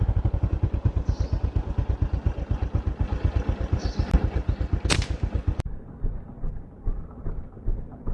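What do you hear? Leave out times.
A small engine running with a fast, even pulse.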